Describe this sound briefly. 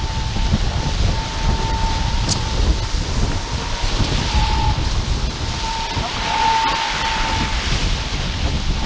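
Wind buffeting the microphone of a camera mounted on an F18 catamaran sailing fast under spinnaker. A thin, steady high whistling tone comes and goes throughout.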